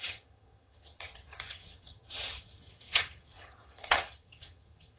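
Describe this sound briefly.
Sneaker soles (Nike Air Max Plus) stepping on and crushing dry, brittle flakes on a hard floor: faint, irregular crunches and crackles.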